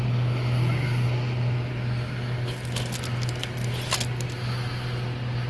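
A steady low hum throughout, with a few light clicks in the middle.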